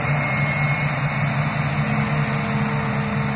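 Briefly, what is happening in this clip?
Self-propelled forage harvester chopping grass silage, with tractors running alongside: a steady engine drone with a hissing rush over it.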